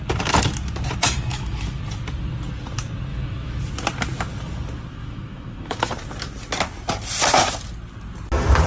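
Scattered sharp clicks and knocks over a steady low background hum, with a brief, louder cluster of clatter near the end.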